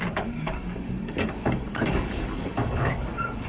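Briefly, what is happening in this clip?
Hotel room door being unlatched and opened.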